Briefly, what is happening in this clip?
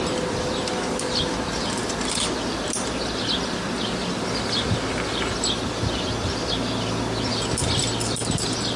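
Small birds chirping: many short, high chirps come thick and fast.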